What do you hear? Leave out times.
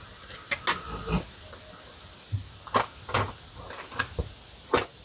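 Clicks and light knocks of makeup compacts and tools being handled and set down on a table.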